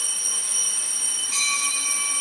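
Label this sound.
chimes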